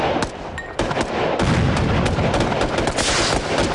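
Battle gunfire: rapid, overlapping machine-gun and small-arms shots, with a short lull about half a second in before the firing picks up again at about one second.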